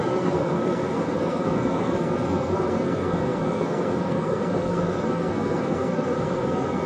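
Turboprop engine and four-blade propeller running steadily, heard from inside the aircraft cabin as the plane taxis: a constant drone made of several steady tones over a hum.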